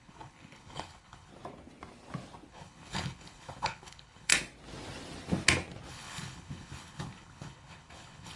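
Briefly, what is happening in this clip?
Paperboard phone retail box being handled and opened by hand: scattered taps, clicks and light scrapes of cardboard.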